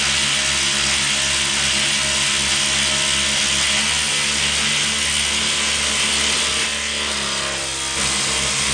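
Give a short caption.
Makita 40V XGT cordless impact drivers hammering steadily and without a break as they drive long lag screws down into timber through socket adapters, working hard under heavy load.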